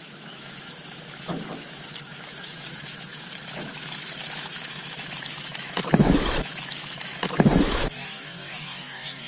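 Steady water noise around a small boat, broken by two loud, deep thumps about six and seven and a half seconds in.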